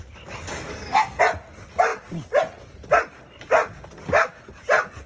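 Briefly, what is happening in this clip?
American Bully dog barking repeatedly.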